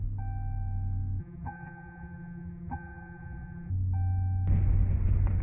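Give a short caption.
2015 Dodge Charger R/T's 5.7-litre HEMI V8 starting.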